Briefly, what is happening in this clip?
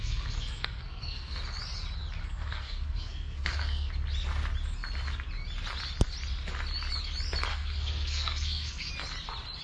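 Small birds chirping and twittering in many short calls, over a steady low rumble.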